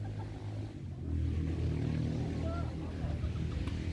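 A motor engine running with a low, steady hum that grows louder about a second in and holds. Faint voices sound over it.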